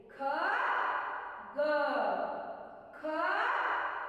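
A woman's voice, drawn out in three long phrases whose pitch glides up and then falls away, as when letter sounds or a rhyme are chanted aloud for young children.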